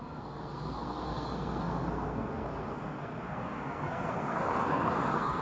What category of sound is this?
Soundscapes > Urban